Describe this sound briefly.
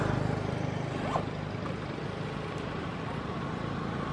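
Two motor vehicles passing by one after the other, each engine and tyre noise swelling to a peak and fading.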